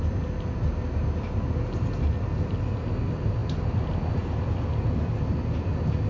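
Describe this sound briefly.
Inside a tram.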